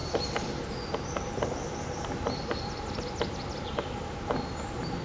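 Grey-headed woodpecker pecking at tree bark while foraging: irregular light taps, two or three a second. High thin songs of small birds sound in the background, with a quick trill in the middle.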